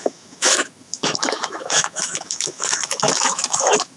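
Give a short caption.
Clear plastic sleeve and cardboard packaging crinkling and rustling in short, irregular crackles as items are handled and lifted out of a box.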